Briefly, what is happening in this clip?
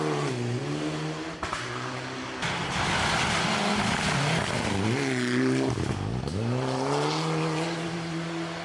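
Rally cars driven flat out on a gravel stage, engines revving hard through the gears. On several passes the engine note climbs, drops sharply at each gear change and climbs again, over the hiss of tyres on loose gravel.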